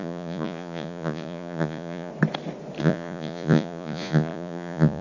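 Footsteps on the ground, about three steps every two seconds, getting louder in the second half.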